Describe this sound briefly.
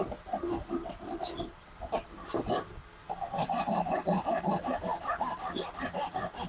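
Handsaw cutting across a wooden plank by hand.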